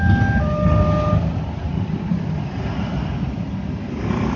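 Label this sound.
level crossing alarm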